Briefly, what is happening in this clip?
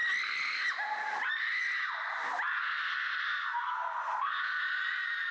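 A woman screaming in long, high-pitched screams with short breaks between them.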